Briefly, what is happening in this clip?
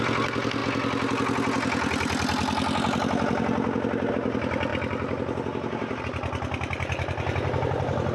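An engine running steadily, with a fast, even pulse.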